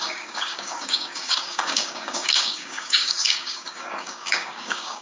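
Eating by hand: fingers squishing and mixing rice with chana dal gosht on a plate, with chewing, heard as irregular short wet clicks and smacks, the loudest about two seconds in.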